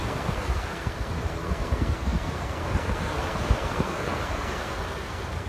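Small sea waves breaking and washing up on a sandy shore, a steady rush of surf, with wind buffeting the phone's microphone in low rumbling gusts.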